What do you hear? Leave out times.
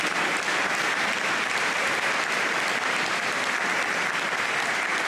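Audience applauding steadily.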